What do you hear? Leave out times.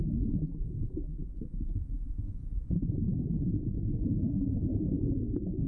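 Scuba diver breathing through a regulator underwater, heard close up.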